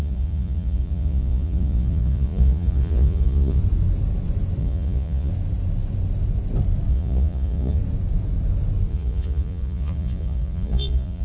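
Low, steady rumble of a car's engine and tyres heard from inside the cabin while driving in heavy rain, with scattered faint ticks over it.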